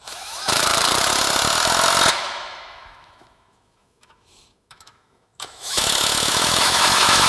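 Cordless impact wrench with a 15 mm socket snugging down the nuts on steel exhaust band clamps: two runs of rapid hammering, the first about a second and a half long and the second about two seconds, each fading out afterwards.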